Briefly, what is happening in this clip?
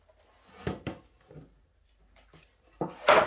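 Handling noise of wooden boards and a tool being worked on the floor.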